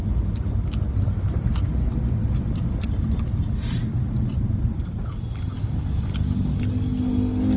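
Steady low road rumble inside a moving car's cabin, with faint clicks of chewing and a paper food wrapper. A louder pitched sound cuts in near the end.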